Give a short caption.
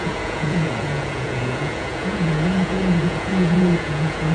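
Handheld hair dryer switched on and blowing steadily, a constant rushing whoosh of air over a client's hair.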